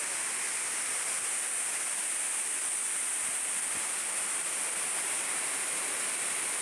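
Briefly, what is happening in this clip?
Waterfall water rushing steadily, cascading over boulders into a rock pool.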